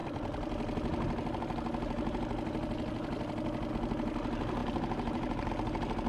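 Small Suzuki outboard motor on a kayak running steadily at low trolling speed, an even engine hum with a fast, regular pulse.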